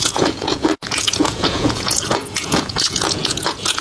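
Close-up eating sounds of crispy flying fish roe being chewed: a dense run of small crisp crunches and pops. A brief cut to silence about a second in.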